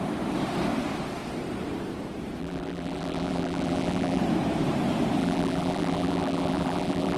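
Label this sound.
ocean surf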